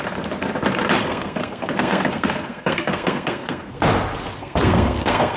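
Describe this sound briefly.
Irregular light metallic clinks, scrapes and taps as a Yamaha SVHO jet-pump impeller is spun by hand onto the threaded end of a driveshaft and the parts are handled on a metal workbench.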